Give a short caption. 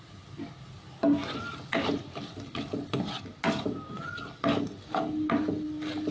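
Spatula stirring and scraping chopped onions frying in oil with whole spices in a speckled nonstick pan, a light sizzle under quick runs of clicks against the pan.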